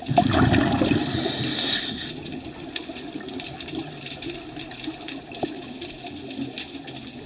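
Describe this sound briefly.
Scuba diver's regulator breathing underwater.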